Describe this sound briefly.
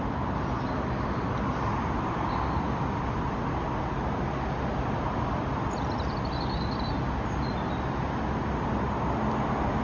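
Steady outdoor background noise, a broad rushing sound that swells and fades slowly, with a few short bird chirps now and then.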